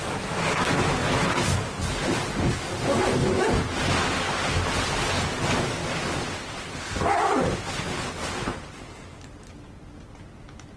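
A run of uneven rustling and scraping noises, like gear being handled, with the loudest about seven seconds in, then dying away.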